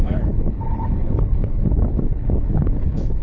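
Fire ladder truck's diesel engine and road noise rumbling steadily inside the cab as it drives, with a short beep about half a second in.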